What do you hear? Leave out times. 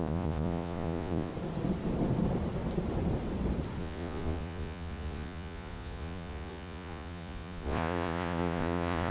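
Thunderstorm.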